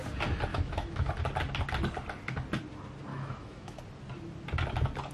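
Typing on a computer keyboard: a run of quick key clicks, with a second short cluster of keystrokes near the end.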